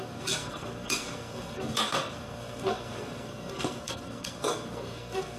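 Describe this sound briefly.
Kitchen tongs tossing spaghetti in an enamel pot, knocking and clinking against the pot's rim and sides at irregular intervals, with soft stirring in between.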